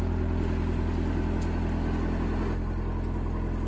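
Diesel engine of a double-drum asphalt road roller running steadily close by, with a deep, even hum.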